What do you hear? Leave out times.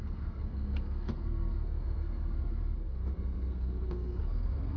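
Diesel engine of a Chenglong concrete mixer truck heard from inside the cab, a deep steady rumble.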